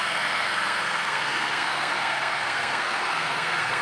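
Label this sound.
motorcycle engine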